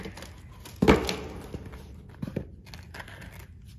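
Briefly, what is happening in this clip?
Cardboard shoebox being opened.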